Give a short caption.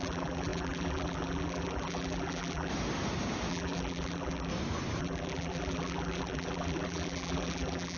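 Constant rushing roar of a rain-swollen waterfall, brown floodwater pouring over a broad rock step in a steady, unbroken stream.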